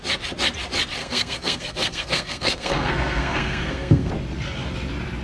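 Quick, even back-and-forth strokes of a hand tool working wood, about six a second, for nearly three seconds. Then it changes to a steady low rumble with a single knock about four seconds in.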